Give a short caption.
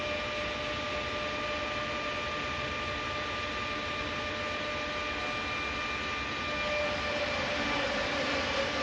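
PRINZ CUTSTAR 11 kW timber-pack trimming station's cutting unit running through its cutting cycle: a loud, steady machine noise with a steady high whine, starting abruptly at the outset.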